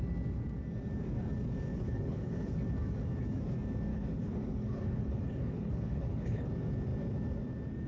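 Cabin noise of an Airbus A330-200 heard from inside the passenger cabin: a loud, steady jet-engine roar under takeoff or climb power, with a faint steady high whine over it.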